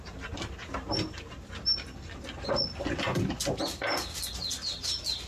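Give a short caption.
A dog gnawing a hard chew: irregular sharp clicks and crunches.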